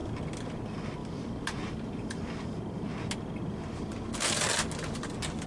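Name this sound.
crisp packet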